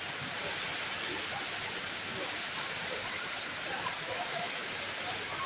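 Jewel's Rain Vortex, a tall indoor waterfall falling through a glass dome, pouring in a steady, unbroken rush of water. Faint crowd voices sound underneath.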